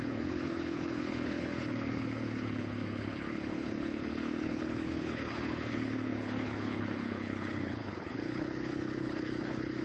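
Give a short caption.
Dual-sport motorcycle engine running under changing throttle on a dirt trail.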